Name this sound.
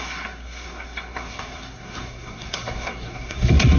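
cabinet door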